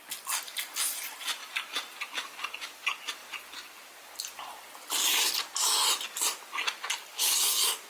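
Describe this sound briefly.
Eating sounds: a long wooden spoon scraping and knocking in a wooden bowl of rice and a pot of dumpling stew, with chewing between. Short, scattered clicks and scrapes come irregularly, a few louder bursts among them.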